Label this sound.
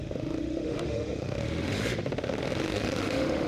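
ATV engine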